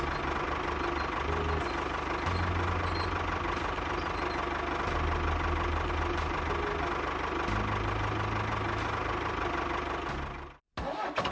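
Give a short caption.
Steady engine-like running of a mini tractor, with a low throb that shifts in pitch now and then as it pulls out of the mud.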